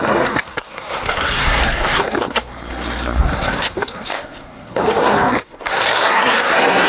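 Skateboard wheels rolling on rough concrete. Near the end, after a brief break, the trucks grind along a concrete ledge.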